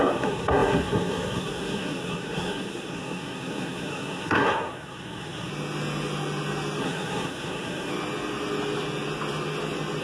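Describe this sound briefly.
Polyester-finish kitchen cabinet doors being handled and knocking shut.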